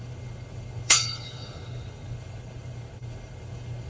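A single sharp, bright ding about a second in, ringing briefly with several high tones, over a steady low background hum.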